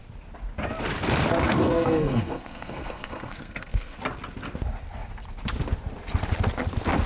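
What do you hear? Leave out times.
Mountain bike tyres skidding and scraping through loose, dry dirt as a rider brakes down a steep chute.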